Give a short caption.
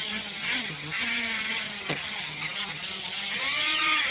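Small high-speed rotary tool with an abrasive wheel running and grinding against the steel blade of an old putty knife, taking off built-up grime. Its motor whine wavers up and down in pitch as the wheel is pressed on and eased off, over a steady grinding hiss.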